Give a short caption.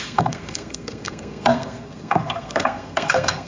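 Cordless drill-driver driving a screw into the wooden underside of a stool seat in a few short bursts, among clicks and knocks of the screw, washer and bit being handled.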